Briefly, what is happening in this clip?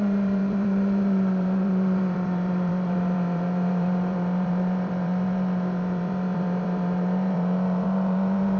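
Suzuki GSX-R600's inline-four engine running under way at a steady pitch.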